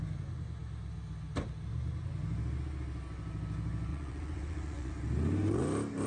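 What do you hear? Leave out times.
Off-road side-by-side buggy's engine running steadily.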